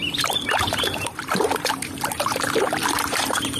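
Muddy water splashing and sloshing in a plastic basin as a toy crocodile is dipped and scrubbed by hand, with irregular splashes and dripping.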